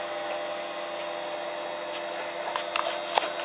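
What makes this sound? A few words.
microwave oven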